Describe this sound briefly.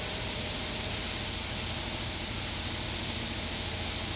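Small stainless-steel olive paste machine running steadily on its electric motor: an even mechanical hiss and hum, with a faint whine that comes and goes.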